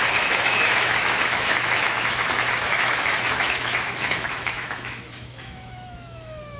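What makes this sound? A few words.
applause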